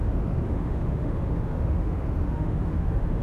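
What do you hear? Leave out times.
Steady low rumble of a car driving at speed through a road tunnel, tyre and engine noise heard from inside the cabin, unchanging throughout.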